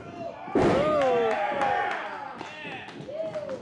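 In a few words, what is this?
wrestling ring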